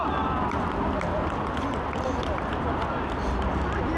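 A player's short, loud shout right at the start, then the pitch-side sound of a football match: a steady low rumble with scattered sharp clicks.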